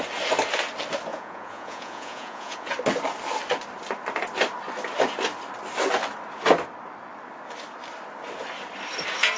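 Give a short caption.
Cardboard packaging rustling and scraping as a Masterforce 26x19 perforated steel tabletop is lifted out of its box, with repeated light metallic knocks and clatters of the plate against the box and the bench beneath.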